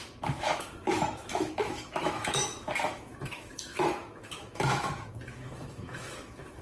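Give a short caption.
Scattered clinks, taps and knocks of tableware as people eat by hand from metal bowls and handle a plastic cup.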